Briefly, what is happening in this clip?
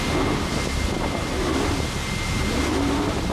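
Wind buffeting the microphone over rushing water and spray from boats running at speed, with a steady low engine rumble beneath and a thin steady whine throughout.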